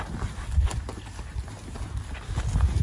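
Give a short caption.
A small herd of Angus heifers moving about in a dirt pen: irregular hoof steps and knocks with low thumps as they shuffle and walk off.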